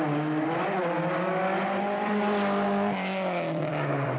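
Rally car engine at high revs as the car passes close by, its note held steady and slowly rising, then falling in pitch near the end.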